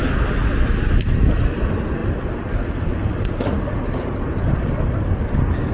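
Steady low rumble of a bicycle ride, wind and road noise on the microphone, with two sharp clicks, one about a second in and one past three seconds.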